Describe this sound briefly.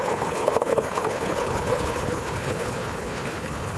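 Model train of a locomotive hauling open mineral wagons running past on the garden track, its wheels rumbling on the rails.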